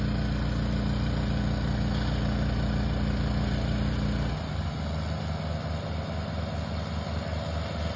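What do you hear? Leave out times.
Engines of a tractor and an in-line round-bale wrapper running steadily while bales are loaded and wrapped.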